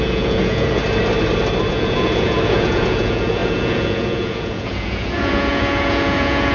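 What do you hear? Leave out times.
Diesel locomotive RL302 running under way, a steady low engine drone heard from inside the cab.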